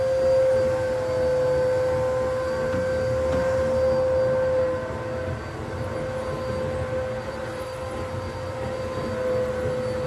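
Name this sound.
vacuum cleaner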